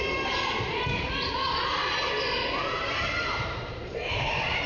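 Volleyball being struck during a rally, with sharp thumps of hand on ball about a second in and again near the end. Players' voices call out over them.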